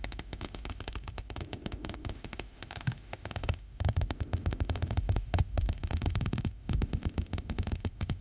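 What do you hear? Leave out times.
Shards of broken glass handled and rubbed together close to the microphones: a dense run of small clicks, ticks and crackles of glass on glass.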